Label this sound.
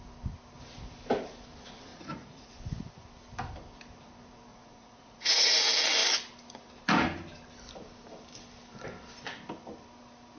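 lathe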